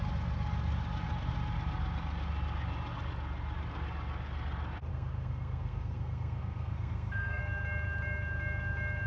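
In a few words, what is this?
train horn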